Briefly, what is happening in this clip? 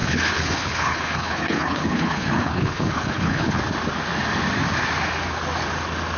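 Steady low drone of a fire truck's engine running, under a rough, continuous outdoor rumble.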